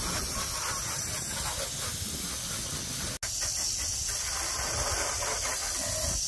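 Water hose spraying a hard jet onto a diamond-plate boat deck and the cowlings of twin outboard motors: a steady hiss and splatter of water, cut off for an instant about halfway through.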